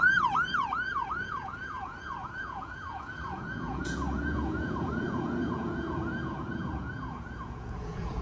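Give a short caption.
Emergency vehicle sirens.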